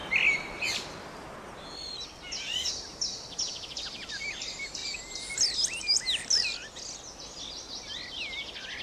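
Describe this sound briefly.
Several birds calling and singing in overlapping chirps, short rising and falling whistles and rapid buzzy trills.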